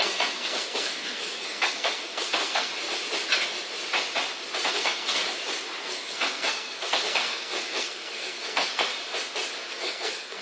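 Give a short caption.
Freight train of container flat wagons passing close by, wheels clicking over the rail joints in a steady clickety-clack.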